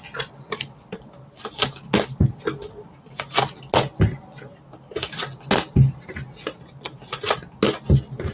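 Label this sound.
desk handling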